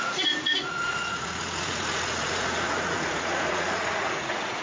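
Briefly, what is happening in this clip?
Heavy goods trucks' diesel engines running as they turn slowly through a hairpin bend, with steady road noise.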